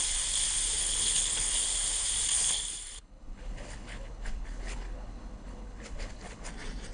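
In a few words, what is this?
hiss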